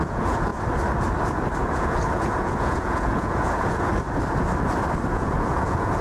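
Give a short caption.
Loud, steady roar of a moving vehicle's road and wind noise, rumbling on the microphone, with a few brief dips; no separate hoofbeats stand out.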